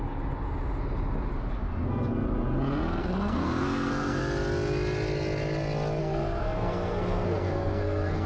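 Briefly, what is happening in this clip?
Boosted pickup truck's engine pulling hard under throttle, heard from inside the cab.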